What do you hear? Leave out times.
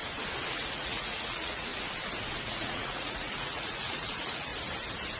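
Compressed-air blow gun blasting air through a car radiator's fins to blow the dust out of the core.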